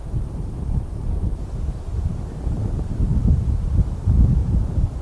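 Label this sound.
wind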